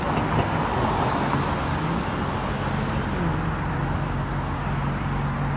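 City street traffic: cars passing, with a steady low engine hum under the tyre noise and a slight drop in engine pitch about halfway through.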